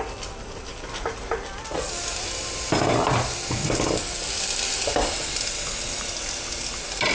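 Food frying and sizzling in a pan, the sizzle starting about two seconds in, while a spoon stirs and knocks against the pan four times.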